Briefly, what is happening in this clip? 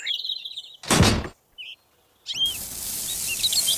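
A couple of knocks.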